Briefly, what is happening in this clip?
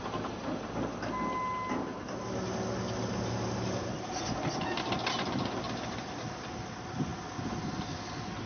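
Caterpillar D6N LGP crawler dozer working on a dirt mound: its diesel engine running under load with the steel tracks clanking and rattling.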